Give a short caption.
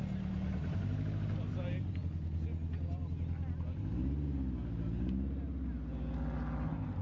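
Subaru Impreza's turbocharged flat-four boxer engine running at low revs as the car moves off, a loud, steady low burble.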